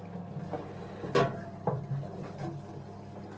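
A black-and-white dairy cow drinking water from a plastic barrel: quiet sucking and sloshing of water with a few short sounds, the loudest about a second in.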